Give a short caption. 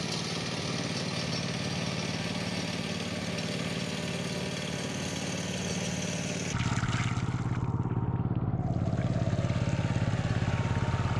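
Two-wheel walking tractor's single-cylinder diesel engine running steadily as it pulls a loaded trailer.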